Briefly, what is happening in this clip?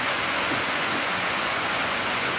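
Steady hiss of rain falling, even and unbroken.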